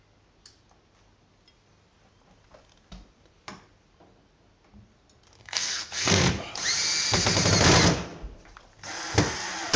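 Cordless drill driving a long screw through a metal blind bracket into a timber door architrave, in two runs: one of about two and a half seconds starting about five and a half seconds in, and a shorter one near the end. Before that there are only faint clicks of handling.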